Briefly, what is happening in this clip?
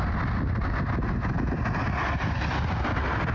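Twin-engine business jet flying overhead.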